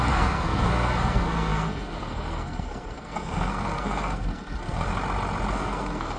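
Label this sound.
truck engine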